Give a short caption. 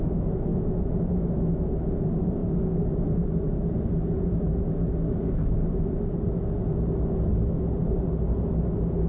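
Steady running noise of a car cruising at expressway speed: a continuous rumble of tyres and engine with a constant low hum and no changes.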